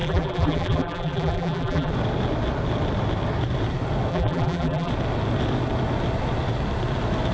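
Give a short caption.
Steady, loud wind rush buffeting the camera microphone on a bicycle coasting downhill at around 35 mph.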